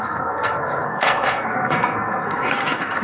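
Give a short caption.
Steel shovel working rocky trench soil: scraping, with a handful of sharp clacks as the blade strikes stones.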